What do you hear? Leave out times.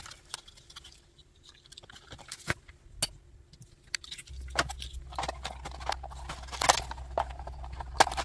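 Hands handling a 1/14 scale RC car chassis: scattered small clicks, taps and knocks of plastic parts, wires and connectors being tucked in and pressed into place.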